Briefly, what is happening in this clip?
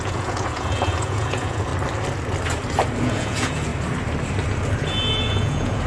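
Wooden spatula stirring thick dal in a metal pan, with scattered light knocks and scrapes against the pan, over a steady low rumble.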